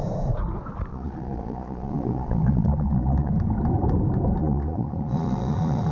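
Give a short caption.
Scuba diver breathing through a regulator underwater.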